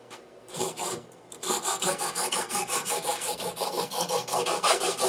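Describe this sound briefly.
Coarse hone of a Gatco guided sharpening system scraped in quick, even back-and-forth strokes along a steel machete edge, roughing in a 22-degree bevel.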